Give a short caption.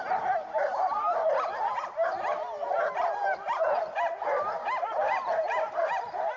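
A pack of sled dogs yelping and whining all at once: a dense, continuous chorus of many overlapping high calls that never lets up.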